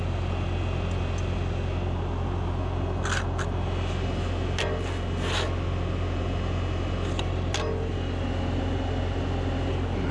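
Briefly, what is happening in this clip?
Skid-steer loader's engine idling steadily, a constant low drone.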